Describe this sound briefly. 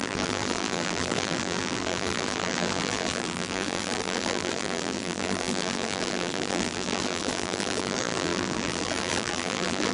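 Long freight train of hopper, tank and box cars rolling past: a loud, steady rumble of steel wheels on rail.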